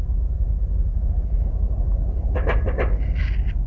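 A steady low rumble, with a brief run of short pitched sounds about two and a half seconds in.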